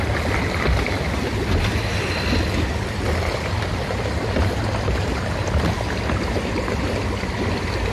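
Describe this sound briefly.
Steady outdoor ambience, mostly a low rumble of wind on the microphone, with a few faint scattered clicks.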